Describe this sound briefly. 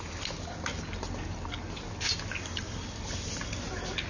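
A man chewing and smacking his lips while eating rice mixed with curry by hand, with irregular sharp wet mouth clicks.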